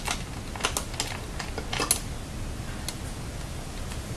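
Light, irregular metal clicks from a hand tool loosening a nut on a motorcycle's chrome tank console, closer together in the first two seconds and then only a few.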